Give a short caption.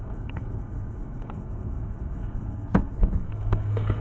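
Steady low rumble of outdoor traffic noise.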